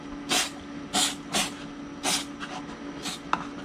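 CA glue accelerator sprayed from an aerosol can in a series of short hissing spritzes, about five strong ones, curing the cyanoacrylate glue.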